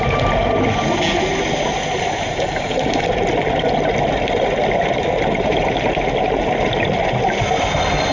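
Muffled underwater rushing and bubbling from scuba divers' exhaled air and moving water, heard through a camera's waterproof housing.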